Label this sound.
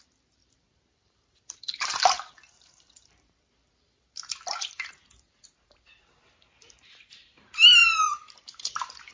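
kitten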